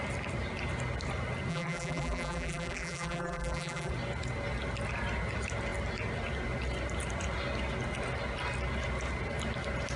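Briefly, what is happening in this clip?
Domestic cat chewing and tearing at a raw chicken wing: wet chewing with scattered small clicks, over a steady low background rumble.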